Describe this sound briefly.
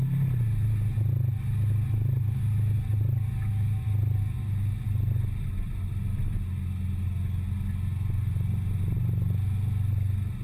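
Suzuki GS 500 E's air-cooled parallel-twin engine running while the motorcycle is ridden through city streets, its pitch rising and falling with the throttle.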